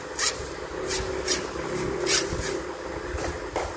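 Fingers handling and rubbing a carbon fishing rod's tip section, giving faint rubbing and a few light ticks over a low steady hum.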